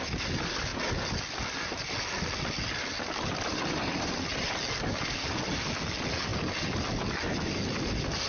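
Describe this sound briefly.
Mountain bike descending a dirt trail at speed: wind rushing over the microphone, tyres rolling over dirt and dry leaves, and the bike rattling and knocking over bumps.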